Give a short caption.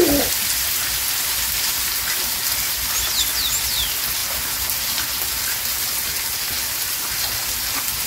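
Ground meat, onion and tomato sauce sizzling faintly in a frying pan while a silicone spatula stirs it.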